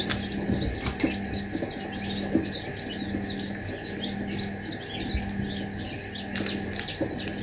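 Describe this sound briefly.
A brood of newly hatched chicken chicks peeping continually in short high cheeps, with a few light clicks as eggshell is picked away by hand from a chick stuck in its egg.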